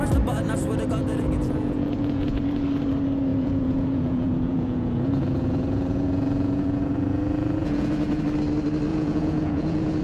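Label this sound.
ATV engine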